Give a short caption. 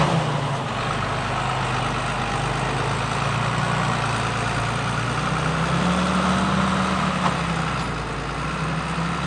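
Case MXM 155 Pro tractor's diesel engine running steadily under load while pulling a disc cultivator through the soil.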